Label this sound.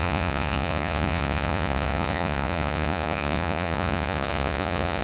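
bulldozer engine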